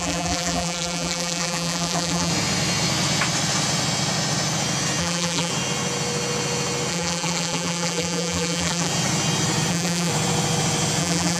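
Samsung WF6520N7W front-loading washing machine spinning: a loud, steady running noise from the drum and motor, a faint whine joining about halfway and the noise rising slightly near the end.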